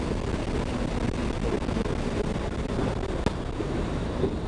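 Wind buffeting the microphone of a moving motorcycle, a steady rumbling roar with engine and road noise mixed in. One sharp click comes about three and a half seconds in.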